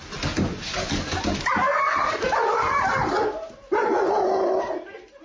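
A dog whining and yipping in two long, wavering stretches, the first starting about one and a half seconds in and the second about three and a half seconds in.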